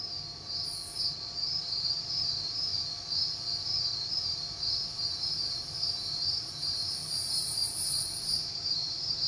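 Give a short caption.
Crickets chirping in a dense, steady chorus.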